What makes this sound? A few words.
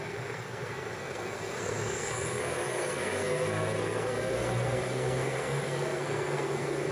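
engine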